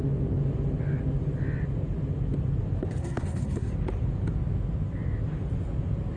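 Steady low hum of a distant engine, with a few sharp clicks about three to four seconds in and faint short chirps.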